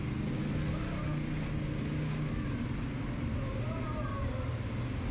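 ATV engine running steadily while the quad rolls along, with a man singing over it in the second half.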